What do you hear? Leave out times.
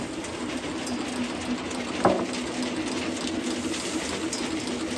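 Homemade soil sifter running: a perforated steel screen shaken by a flywheel-and-crank drive.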